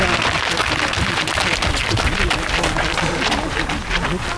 Sound effects > Human sounds and actions
Group Running. Steps. People
Group runnibng on park Recorded that sound by myself with Recorder - H1 Essential